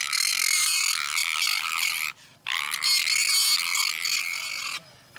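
Small black pig squealing loudly as it is tugged on a rope lead. There are two long squeals of about two seconds each with a short break between, and a third starts near the end.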